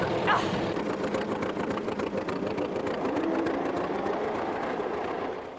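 Fordson tractor engine running steadily with a fast, rattling beat as the tractor drives off across the field, freshly started by the starting handle. The sound falls off a little near the end.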